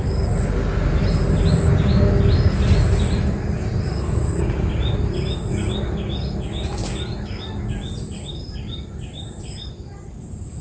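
A bird calls a quick run of short, falling chirps, about three a second, for a few seconds near the middle, over a high note repeating about once a second and a low rumble that fades away.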